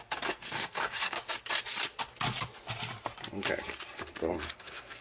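A sandpaper-covered wooden sanding block being handled and rubbed against the edge of a wooden guitar body: irregular rustles, scrapes and light knocks.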